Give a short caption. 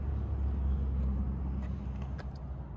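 Porsche 911's driver's door being opened by its handle, a few sharp clicks of the latch and door, over a steady low rumble.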